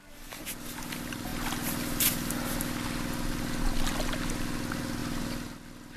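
A small engine running steadily, swelling toward the middle and dropping away about five and a half seconds in, with scattered knocks and clatter over it.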